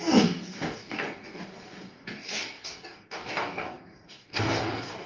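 Clunks, scrapes and rattles of metal parts as a mechanic works on a motorcycle, a string of separate knocks with a longer, louder stretch near the end.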